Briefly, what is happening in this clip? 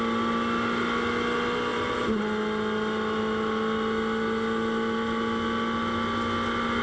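Onboard sound of a Ferrari 488 GT3's twin-turbo V8 racing engine under hard acceleration.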